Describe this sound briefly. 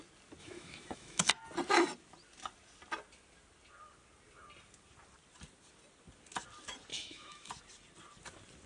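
Knife cutting green chilies on a wooden chopping board.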